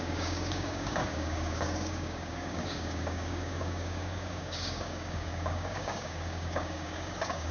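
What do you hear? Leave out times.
Caterpillar 420F backhoe loader's diesel engine running steadily as the machine drives over cleared ground.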